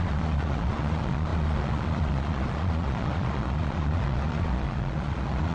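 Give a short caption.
Ocean surf as a steady, even rush with no single wave standing out, over a low rumble of wind on the microphone.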